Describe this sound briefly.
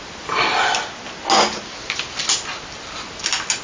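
Metal hand tools clinking and scraping against the engine: a socket wrench with an extension being fitted to and worked on the cylinder-to-crankcase bolts. Irregular sharp clicks.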